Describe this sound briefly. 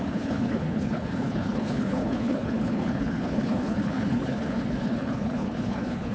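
Škoda 14T tram passing close by on street track: the steady rumble of its wheels and motors swells as it goes by and eases as it pulls away.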